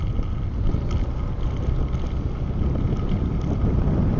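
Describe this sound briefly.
Wind buffeting the action camera's microphone at road speed, a loud steady rumble with a vehicle's engine running underneath.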